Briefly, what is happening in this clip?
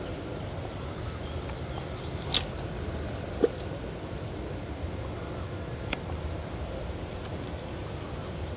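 Outdoor riverside ambience: a steady high-pitched insect trill over a low, even rumble, with a few small clicks and ticks scattered through.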